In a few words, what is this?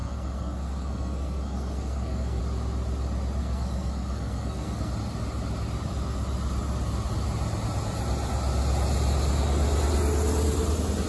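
train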